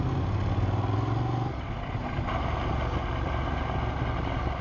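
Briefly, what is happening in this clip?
Ducati Streetfighter 848's L-twin engine running under way at town speeds, heard from the handlebars.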